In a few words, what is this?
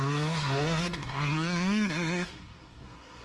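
dirt bike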